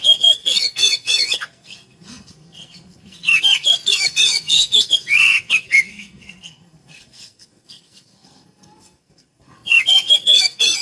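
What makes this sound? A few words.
magpie-robin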